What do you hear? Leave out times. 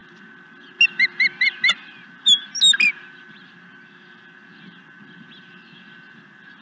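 Osprey calling in series of short, high whistled chirps.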